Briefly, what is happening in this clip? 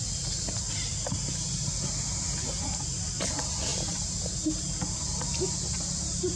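Steady chorus of insects.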